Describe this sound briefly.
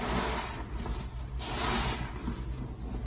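Soap-loaded sponges squeezed by hand in thick suds: wet squelching and fizzing foam.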